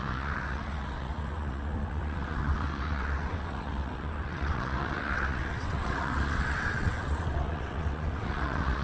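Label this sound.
train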